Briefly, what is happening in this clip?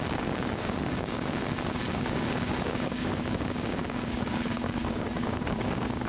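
Multirotor camera drone's propellers and motors running, heard from the drone itself: a steady hum of unchanging pitch with a thin high whine and a rush of air over it.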